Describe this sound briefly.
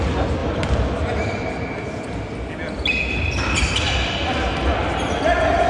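Basketball game sounds in a large echoing sports hall: the ball bouncing on the hardwood court during live play, with wordless voices calling out.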